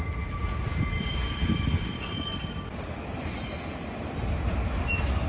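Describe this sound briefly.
Train wheels squealing on the rails as a train moves through the station.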